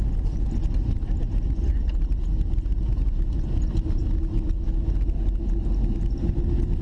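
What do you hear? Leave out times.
Airliner cabin noise while the plane rolls along the ground after landing: a steady low rumble of engines and wheels.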